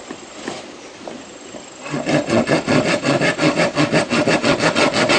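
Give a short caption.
Hand saw cutting through wood in three long runs of fast back-and-forth strokes, with a few sharp knocks between the runs and later on.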